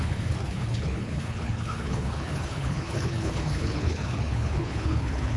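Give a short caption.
Rushing white water of a theme-park raft ride's rapids churning steadily around the raft, with wind buffeting the microphone as a low rumble.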